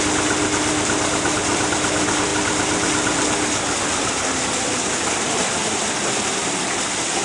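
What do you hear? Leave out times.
A working narrowboat's engine running steadily as the boat pulls away from the lock, over the rush of churned and flowing canal water.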